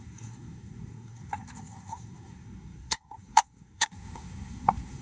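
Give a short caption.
Knife chopping garlic on a wooden stump chopping block.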